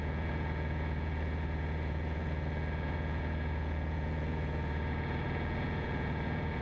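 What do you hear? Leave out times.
1946 Commonwealth Skyranger's piston engine and propeller running steadily in flight: a loud, even drone.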